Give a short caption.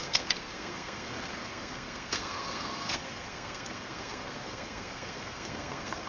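Steady rain falling on leaves and puddles.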